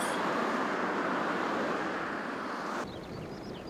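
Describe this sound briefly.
Outdoor ambience.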